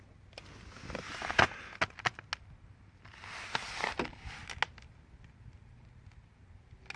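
Movement noise from someone crouched in snow: two bursts of rustling and crunching with sharp clicks, about half a second in and again around three and a half seconds in, and a click near the end.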